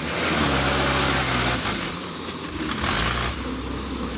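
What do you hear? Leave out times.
Mitsubishi Fuso Canter dump truck's diesel engine labouring and revving, the pitch rising and falling as the truck struggles through deep mud.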